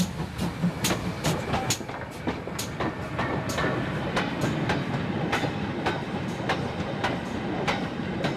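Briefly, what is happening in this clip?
GWR Manor class 4-6-0 steam locomotive No. 7820 Dinmore Manor working a short goods train, its rhythmic exhaust beats growing louder as it approaches.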